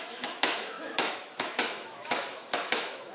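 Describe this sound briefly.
Voices shouting across a rugby pitch, one held call among them.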